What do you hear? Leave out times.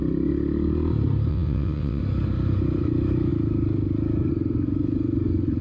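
Honda Tornado 250's single-cylinder four-stroke engine running steadily as the bike climbs a trail, its note dipping and picking up again several times with the throttle.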